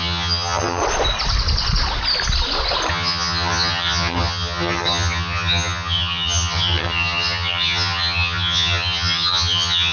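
River water sloshing and splashing, as of someone wading, under a busy chorus of songbirds giving many short, quick, high chirps.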